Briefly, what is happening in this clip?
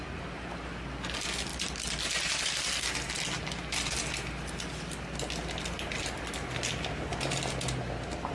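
Small handling sounds over a steady low hum.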